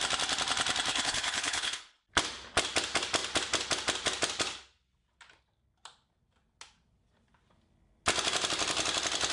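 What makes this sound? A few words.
airsoft rifle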